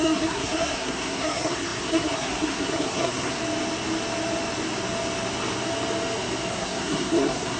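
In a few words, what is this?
3D printer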